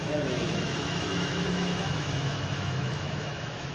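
A man's voice speaking through a PA system, with a steady hum underneath.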